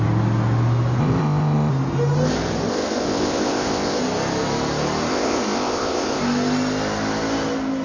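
2021 Ram TRX's supercharged 6.2-litre Hemi V8 running on a chassis dyno. It starts at light load, then makes a full-throttle pull from about two seconds in, with a high whine rising as the revs climb. It eases off near the end.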